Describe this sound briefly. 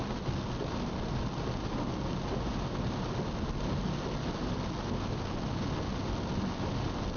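Steady rush of heavy rain on a moving car together with tyre noise on the wet road, heard from inside the cabin, with a low rumble underneath.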